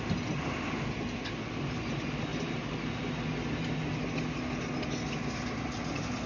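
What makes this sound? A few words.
truck engine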